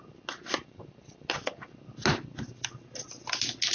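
Hockey trading cards being thumbed through one by one, a series of short, dry flicks and slides of card against card. One sharper snap comes a little past halfway, and the flicks come quicker near the end.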